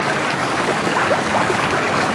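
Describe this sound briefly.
Steady splashing of a sheet of water pouring from a spillway into a koi pond.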